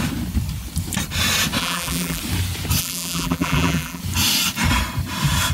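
A man breathing and sighing after crying: several separate breaths, the longest a little after two and a half seconds in.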